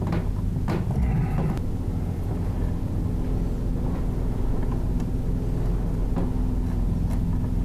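A steady low hum, with a few light clicks and rustles as wires are handled and fitted at a boat's blade-fuse block.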